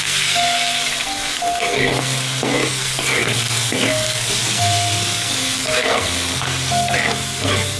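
Minced garlic sizzling in hot oil in a large iron wok, stirred and scraped with a metal spatula.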